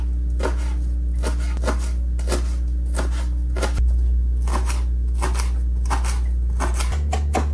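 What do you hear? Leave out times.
Kitchen knife chopping fresh dill on a cutting board.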